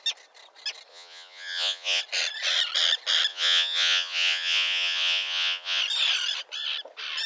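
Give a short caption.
Common tern colony calling.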